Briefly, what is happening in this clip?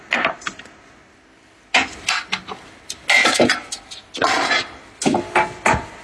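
Clattering knocks and clinks of hard objects being handled, coming in three bursts separated by short pauses.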